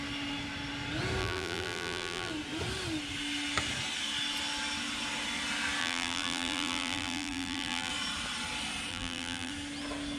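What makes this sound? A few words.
motor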